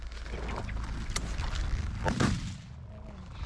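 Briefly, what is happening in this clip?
Shotgun fired at a flushed quail.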